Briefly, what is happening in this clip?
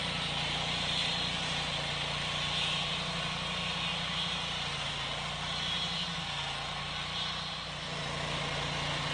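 Lucas Mill portable swing-blade sawmill: its engine running steadily at full speed while the circular blade cuts along a log, taking off a slab.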